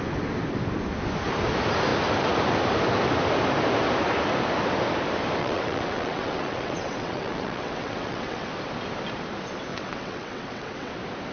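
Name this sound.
surf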